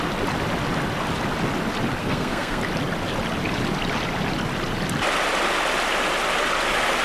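Flowing water rushing steadily, with a deep rumble under it. About four and a half seconds in it cuts abruptly to a small creek running over stones, a steadier and brighter rush without the rumble.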